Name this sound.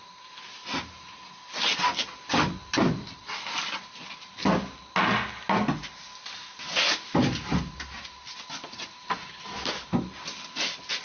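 wood knocks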